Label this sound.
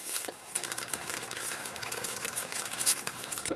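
pickup truck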